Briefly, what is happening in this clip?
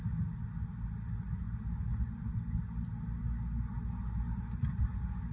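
Steady low rumble of a car driving along, engine and road noise heard from inside the cabin.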